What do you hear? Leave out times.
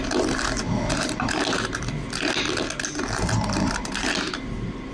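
Plastic 3x3 Rubik's Cube being turned by hand while it is solved: runs of quick clicks and clacks as the layers snap round, with a couple of quieter pauses between them.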